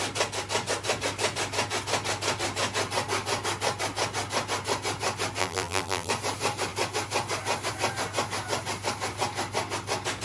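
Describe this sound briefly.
A machine starts abruptly and runs steadily, with a fast, even clatter over a constant low hum.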